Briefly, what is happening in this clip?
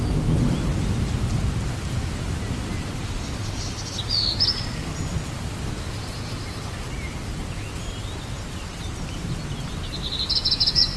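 Steady rain falling through a thunderstorm.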